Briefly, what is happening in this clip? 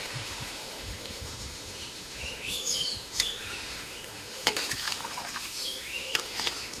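Chicken being stir-fried in a pan: a spoon scraping and clinking against the pan over a sizzle, with short bird chirps now and then.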